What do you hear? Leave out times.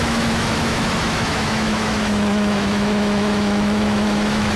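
Onboard sound of a Sebart Pilatus PC-21 RC model airplane in aerobatic flight.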